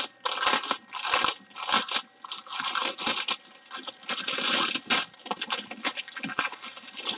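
Clear plastic packaging crinkling and rustling in irregular bursts as it is unwrapped by hand.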